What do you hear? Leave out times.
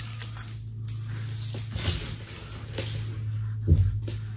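Cardboard packing and plastic strapping being handled: rustling and scraping.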